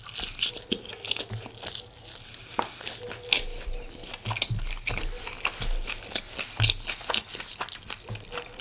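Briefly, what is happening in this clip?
Close-miked biting and chewing of saucy fried chicken, with irregular crunches and wet mouth clicks throughout.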